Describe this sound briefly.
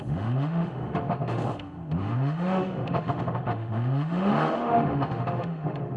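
A 2019 BMW 340i's JB4-tuned turbocharged 3.0-litre inline-six, revved while standing in neutral, heard from inside the cabin. Three revs each rise in pitch and fall back toward idle.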